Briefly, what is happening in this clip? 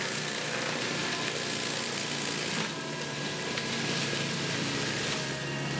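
Forestry mulcher at work, its rotor head grinding through wood and brush over the steady running of the machine's engine. The noise is dense and continuous, with the engine note wavering slightly under load.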